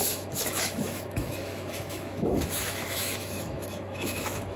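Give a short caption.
Sheets of drawing paper rustling and sliding as one drawing is set down and another picked up.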